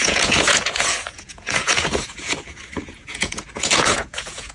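Paper pages of a handmade junk journal, avocado-dyed and patterned paper, being turned by hand: papery rustling and crinkling in about three short bursts, the loudest near the end.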